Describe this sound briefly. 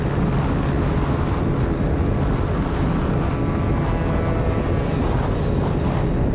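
Beta 300 RR two-stroke enduro engine running steadily at high speed, with wind buffeting the camera microphone.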